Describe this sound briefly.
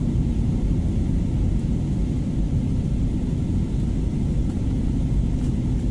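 Steady, even rumble of a jet airliner's engines and rushing air, heard inside the passenger cabin as the plane descends to land.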